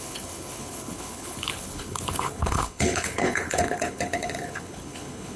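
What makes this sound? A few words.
clatter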